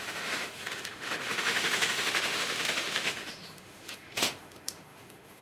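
Lawn top dressing pouring out of a bag into a hole: a dense, gritty hiss of fine crackling that tails off about three and a half seconds in, followed by two short sharp knocks.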